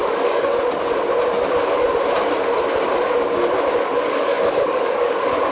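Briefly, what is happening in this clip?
Chicago L rapid transit train running on the rails, heard from inside the front car.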